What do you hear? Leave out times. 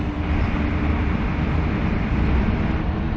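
Karosa B931 city bus with a Renault MIHR diesel engine and ZF 4HP 500 automatic gearbox, heard from inside the passenger cabin as it drives along. The engine rumble and the tyre and road noise run steadily, and the engine pitch drifts gently.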